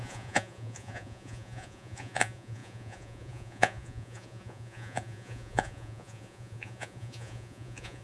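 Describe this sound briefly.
A husky gnawing a Purina Busy Chewnola chew treat.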